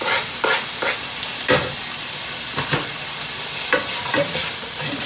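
Sliced beef and onion sizzling in a hot pan while shredded carrot is added and stirred in with tongs. The tongs click and tap against the pan and cutting board several times, sharpest about one and a half seconds in.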